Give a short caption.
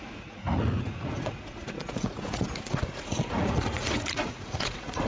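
Horse hooves clip-clopping unevenly on dirt, with scattered sharp clicks.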